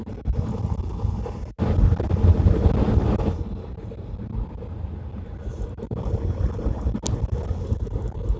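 Low, steady rumble of road and engine noise inside a moving car, with wind buffeting the phone's microphone. The rumble briefly cuts out about one and a half seconds in, then comes back louder for a couple of seconds.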